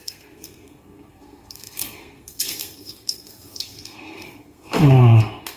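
Light metallic clinks and clicks of a stainless-steel link watch bracelet being handled, with some brief rustling. Near the end comes a man's short low hum that falls in pitch, the loudest sound.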